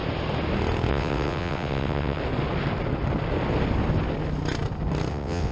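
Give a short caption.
Predator 212cc single-cylinder OHV engine on a Coleman mini bike running hard under load while riding. Its pitch climbs several times as the throttle is opened and eased.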